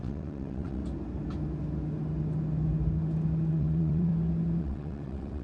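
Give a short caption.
Cabin noise of a Boeing 737-800 taxiing: the steady low rumble of its CFM56 engines at low thrust.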